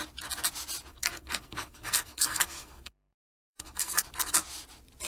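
Fountain pen nib scratching across paper in a run of short, quick strokes as a cursive signature is written. It drops out to silence for about half a second partway through.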